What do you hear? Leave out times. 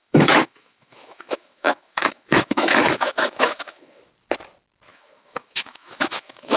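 Packing tape on a cardboard box being slit and ripped open.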